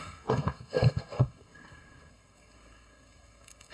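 A sigh, then a sharp knock about half a second in and a few lighter knocks over the next second on a wooden tabletop.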